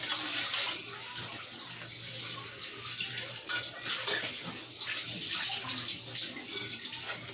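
Laptop keyboard being typed on: a quick, irregular run of key clicks over a steady hiss and low hum.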